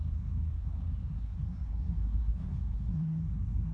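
Eachine P-51 Mustang micro RC plane's electric motor and propeller buzzing steadily in flight, heard faintly at a distance under a steady low rumble of wind on the microphone.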